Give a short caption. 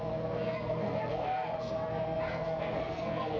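People's voices over a steady mechanical hum that holds a constant tone.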